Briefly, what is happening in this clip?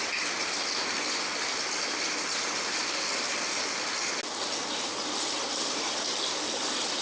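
Steady trickling and splashing of water from a small indoor decorative fountain.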